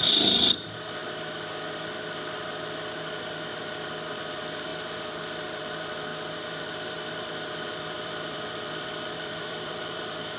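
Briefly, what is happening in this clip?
CNC mill's spindle spinning a Stone Hopea burl wood ring blank while a boring bar cuts its bore: a loud, steady whining cutting noise with high tones.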